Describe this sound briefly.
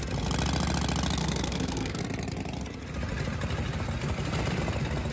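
Vintage Harley-Davidson V-twin chopper engines idling loudly.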